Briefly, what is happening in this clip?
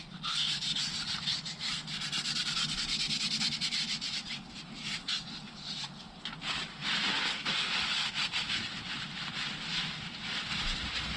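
Very fine wet-and-dry abrasive paper wetted with paraffin rubbed by hand over a metal suspension pin: a continuous rasping hiss made of many short back-and-forth strokes.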